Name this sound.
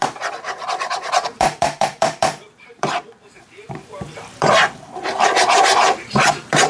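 spatula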